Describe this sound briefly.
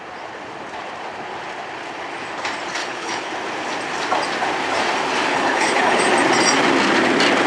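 DCR Class 31 diesel locomotive hauling passenger coaches past at close range. The engine sound builds as it approaches and stays loud while it passes.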